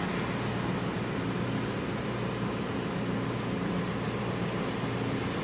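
Steady, loud drone of running machinery in a ship's engine room, with a constant low hum under it.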